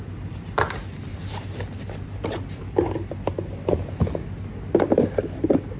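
Wristwatches and their boxes being handled on a table: a sharp click about half a second in, another about two and a half seconds in, and a quick run of clicks and taps around four and a half seconds in.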